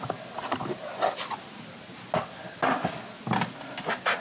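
Fingers poking and squeezing slime in a plastic tub, making a handful of short, sticky clicks and pops; the loudest comes nearly three seconds in.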